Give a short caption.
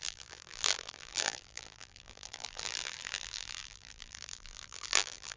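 Foil wrappers of baseball card packs crinkling and tearing as the packs are opened, with repeated sharp clicks and snaps from the cards being handled and stacked.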